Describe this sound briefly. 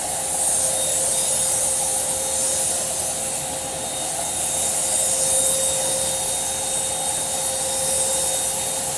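A small electric blower motor running steadily.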